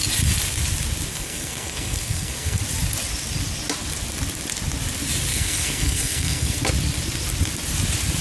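Marinated whole catfish sizzling on a wire grill over a charcoal stove, with a sharp pop now and then as fat and marinade spit onto the coals. Metal tongs clatter on the grate near the start.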